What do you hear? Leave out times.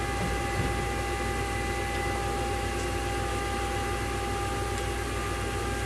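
Aslan US1-420 17-inch upcut saw running steadily, its motor and blade giving a constant hum with several steady whining tones.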